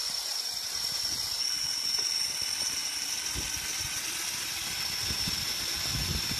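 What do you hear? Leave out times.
A repaired 775 12 V brushed DC motor running at high speed on a bench power supply, giving a steady high-pitched whine with brush hiss.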